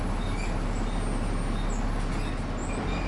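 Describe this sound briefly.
Cabin noise aboard a Volvo B7RLE single-deck bus under way: the six-cylinder diesel engine drones under road noise, with scattered light ticks and rattles.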